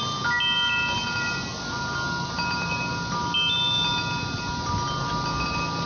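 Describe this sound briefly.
Wind chimes ringing: several clear metal tones struck at irregular moments, each ringing on and overlapping the others.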